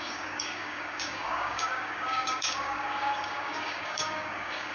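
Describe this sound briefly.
A few light clicks and taps.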